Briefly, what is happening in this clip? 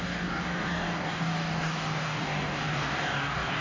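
Road traffic: vehicles passing on a winding highway, an engine's hum slowly falling in pitch over steady tyre and road noise.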